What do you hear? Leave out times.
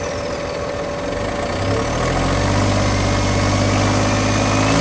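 2006 Smart fortwo's 0.8-litre three-cylinder turbodiesel being revved.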